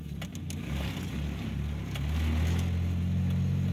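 Car engine and road noise heard from inside the cabin: a low rumble that grows louder about two seconds in and settles into a steady hum.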